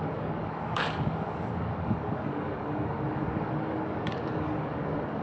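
A baseball bat strikes a pitched ball once, about half a second in, with a single sharp crack. A much fainter click follows a few seconds later, over steady outdoor background noise.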